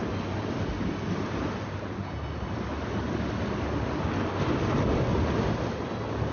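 Sea waves washing against rocks, with wind buffeting the microphone; a little louder from about four and a half seconds in.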